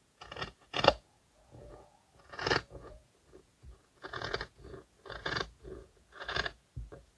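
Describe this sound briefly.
Scissors cutting through cloth.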